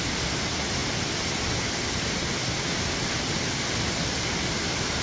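A 20 m three-tiered mountain waterfall pouring over rock, heard close as a loud, steady, even rush of falling water.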